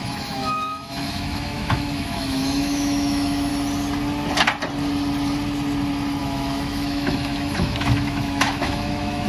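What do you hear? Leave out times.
Volvo side-loading garbage truck with a Bucher body working along the kerb: diesel engine and hydraulics running with a steady whine that drops away briefly and returns. Short high beeps sound now and then, with several sharp clicks and hisses such as air-brake releases.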